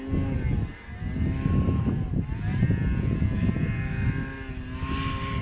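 Snowmobile engine revving, its pitch rising and falling repeatedly as it works through deep powder, with a brief dip in level near the end.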